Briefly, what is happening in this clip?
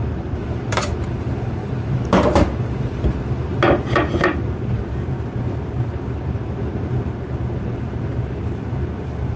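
Metal bench knife clacking against a marble slab as it squares up the edges of a slab of dough.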